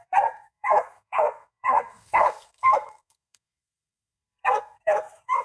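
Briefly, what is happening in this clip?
Young English coonhound barking treed at the base of a tree.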